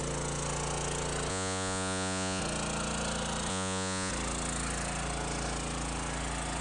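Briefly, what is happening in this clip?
Westinghouse iGen4500DF dual-fuel inverter generator's single-cylinder engine running steadily on propane under a load of about 2,590 watts.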